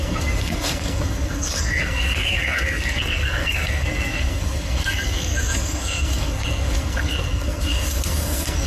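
Forest ambience: scattered high bird chirps and short calls over a steady low rumble, with a few light clicks.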